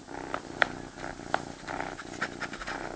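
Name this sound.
cat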